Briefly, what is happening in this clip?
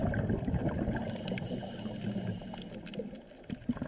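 Scuba diver breathing through a regulator underwater.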